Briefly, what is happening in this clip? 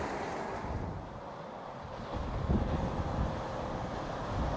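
Diesel engines of articulated lorries driving past at low speed. A Mercedes-Benz curtainsider tractor unit passes and pulls away.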